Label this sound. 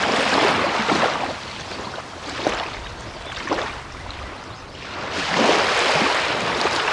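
ocean waves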